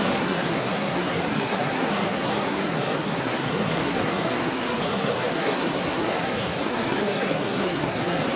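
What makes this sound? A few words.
ocean waves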